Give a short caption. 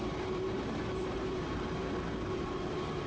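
Pikes Peak Cog Railway railcar running steadily, heard from a passenger seat inside the car: a continuous low rumble from the rack railcar's engine and drive, with a steady whine held on one pitch.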